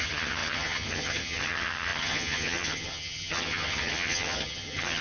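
Electric mountain bike riding over a chunky, rocky trail: tyres crunching over loose rock and the bike rattling and knocking over bumps, with wind rumbling on the microphone.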